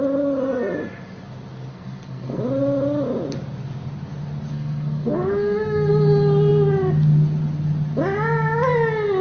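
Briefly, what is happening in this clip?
Cat meowing over and over, about seven drawn-out cries that each rise and fall in pitch.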